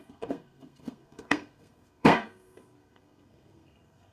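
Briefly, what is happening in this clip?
Plastic impeller of a small electric air blower being handled and pressed onto its motor shaft inside the plastic housing: a quick run of clicks and knocks.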